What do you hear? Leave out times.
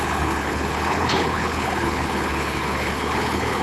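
Komatsu PC120 excavator's diesel engine running steadily under working load as the arm and bucket move soil.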